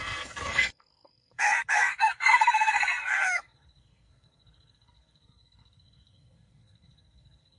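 A rooster crows once, a loud cock-a-doodle-doo lasting about two seconds and starting just under one and a half seconds in. Before it, a rough noisy sound cuts off suddenly about half a second in.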